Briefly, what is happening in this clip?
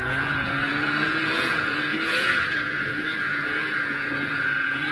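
Old Ski-Doo Formula Z snowmobile's two-stroke engine running under load through deep powder, its pitch rising and falling again and again as the throttle is worked.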